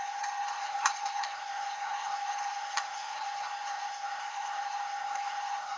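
A steady high-pitched whine over an even hiss, with a few sharp light clicks.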